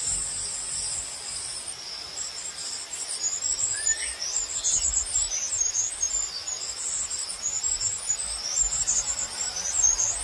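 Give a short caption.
Crickets trilling steadily at one high pitch.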